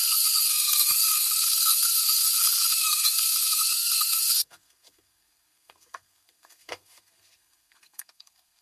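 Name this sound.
angle grinder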